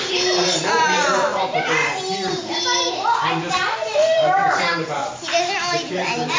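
Children's voices talking, with no other sound standing out.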